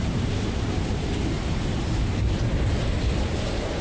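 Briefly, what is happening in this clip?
Heavy rain falling steadily, a dense hiss with an uneven low rumble underneath.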